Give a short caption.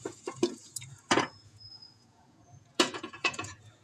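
Several clinks and knocks of a serving vessel and spoon against an aluminium cooking pot as cooked whole masoor and moong dal is tipped into the masala, over a low steady hum.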